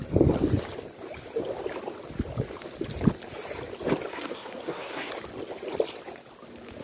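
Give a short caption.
Kayak paddle strokes splashing and dripping beside an inflatable kayak, with light water lapping.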